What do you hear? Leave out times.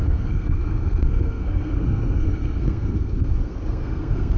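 Wind buffeting the microphone.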